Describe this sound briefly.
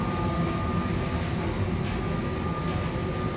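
Passenger train running, heard from inside the carriage: a steady rumble with a thin high whine and a lower hum that come and go.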